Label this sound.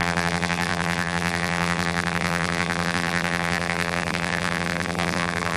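motorcycle engine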